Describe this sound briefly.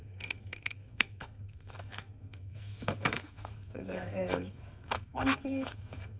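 Fiskars fabric scissors snipping through medium-to-heavy fusible interfacing: a run of short, sharp cuts at an uneven pace, with brief pauses between strokes.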